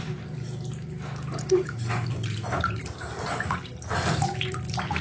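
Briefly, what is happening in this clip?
Ducklings paddling and moving about in shallow bathtub water, making small irregular splashes and drips over a low steady hum.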